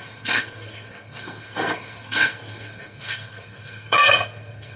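Gloved hands handling a copper pipe and a steel pipe piece: a series of short rubbing and scraping sounds, with a louder metal knock about four seconds in as the steel piece is set onto the copper pipe.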